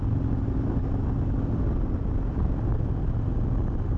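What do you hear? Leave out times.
Harley-Davidson Dyna's V-twin, through a Bassani Road Rage 2-into-1 exhaust, heard from the rider's seat while cruising.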